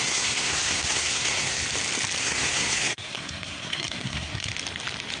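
Hail falling as a dense, steady hiss; after a cut about three seconds in it turns quieter and becomes many small ticks of pellets striking tent fabric.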